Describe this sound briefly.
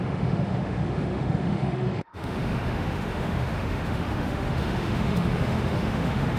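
Steady outdoor city ambience in heavy snowfall: a low rumble of distant traffic with a wind-like hiss.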